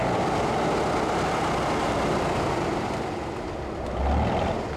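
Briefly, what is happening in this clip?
Tatra 8x8 truck-trial truck's diesel engine revving hard under load as it churns through deep mud.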